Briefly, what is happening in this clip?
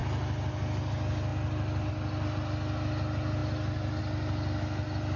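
A car engine running with a low, steady drone.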